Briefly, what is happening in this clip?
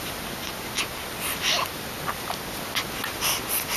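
Newborn baby's soft breathing and sniffles with small mouth clicks, and scattered sharp clicks.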